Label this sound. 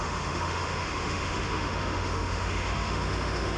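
fire truck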